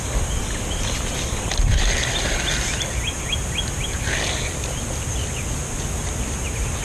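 Outdoor ambience with a steady low rumble of wind or handling on the microphone; about one and a half seconds in, a dull bump, followed by a quick run of a dozen or so short high chirps from a small animal calling.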